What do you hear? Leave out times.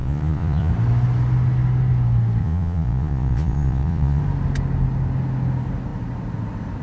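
A car's engine and road noise heard from inside the cabin while driving.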